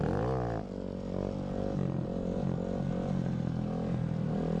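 Honda Grom's 125 cc single-cylinder engine revving up sharply and dropping back in the first second, then running with the throttle rising and falling as the bike is held up on its back wheel in a wheelie.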